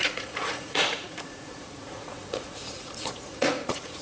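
A disc-bound paper planner handled on a wooden table: pages being shifted and a few sharp clicks and taps, the loudest about a second in and again past the middle.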